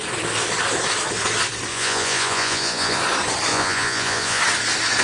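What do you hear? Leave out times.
Car wash equipment running: a steady hiss over a faint low hum.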